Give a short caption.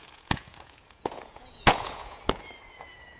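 Fireworks going off: about eight sharp bangs at irregular intervals, each trailing off in a crackling hiss.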